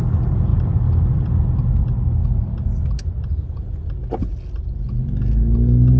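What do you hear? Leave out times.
Car cabin noise while driving: a steady rumble of engine and tyres on the road.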